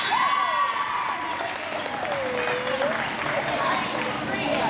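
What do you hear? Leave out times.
Volleyball being played in a gym: players shouting and cheering as a rally ends and the point is won, with a few sharp ball hits or slaps among the calls.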